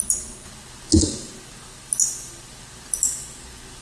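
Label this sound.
computer mouse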